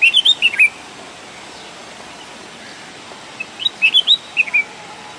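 Red-whiskered bulbul singing: two short phrases of quick, sliding chirped notes, one at the very start and another about four seconds in.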